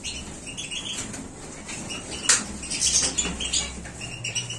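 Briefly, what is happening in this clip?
Small cage birds, canaries and goldfinches, flying about a flight room: wings fluttering between perches, with many short chirps and calls throughout.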